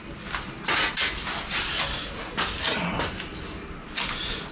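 Welded steel angle-iron frames handled on a concrete floor: a handful of separate metal knocks and clanks, spread irregularly over a few seconds.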